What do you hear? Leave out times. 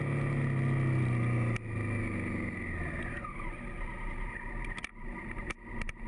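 Honda CRF1000L Africa Twin's parallel-twin engine under way on a dirt track.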